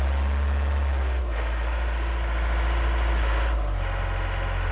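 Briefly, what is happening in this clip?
Everun ERS45 skid steer loader's four-cylinder Yanmar 4TNV94 diesel engine running steadily.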